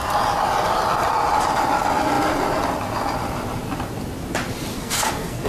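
Marking knife drawn along a steel framing square, scoring a line across a plywood panel: a steady scrape lasting about four seconds. A few light knocks follow near the end as the square is handled.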